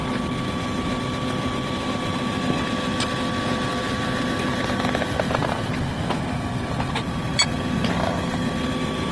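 A steady machine hum made of several fixed tones, unchanging throughout, with one sharp click about three-quarters of the way in.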